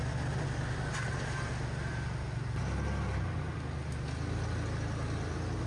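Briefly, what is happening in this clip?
Pickup truck engine running as the truck pulls away from the curb and drives off.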